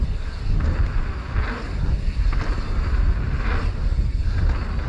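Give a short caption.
Wind buffeting an action camera's microphone on a mountain bike descending a fast dirt flow trail, with a heavy, steady rumble from the ride and a few brief lulls.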